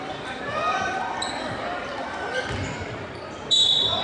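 Indoor basketball game on a hardwood court: spectators' voices and shouts over the ball bouncing and short shoe squeaks, then a loud, sharp referee's whistle blast near the end.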